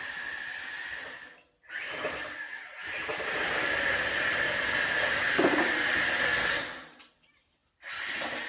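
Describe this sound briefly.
Electric motor and gear whine of an ECX Barrage 1/12-scale RC crawler as it crawls.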